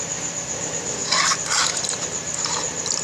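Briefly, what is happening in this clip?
A hand sloshing in a plastic bucket of water while scooping up small fish.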